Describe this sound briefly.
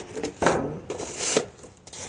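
Cardboard shipping box being opened and handled: its flaps rustle and scrape in several short, irregular bursts.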